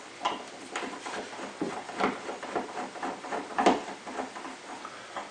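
A flathead screwdriver turning out the screws of a light-switch faceplate: a string of small irregular clicks and ticks as the blade works in the screw slots, the loudest just after the start and about three and a half seconds in.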